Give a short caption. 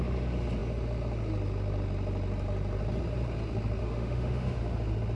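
Tractor diesel engine running steadily while pulling a soil-loaded tipper trailer.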